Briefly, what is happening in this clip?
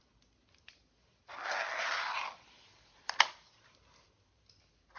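A nylon LED dog collar being handled.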